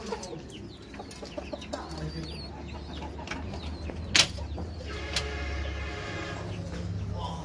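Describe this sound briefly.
Chickens clucking around the coops.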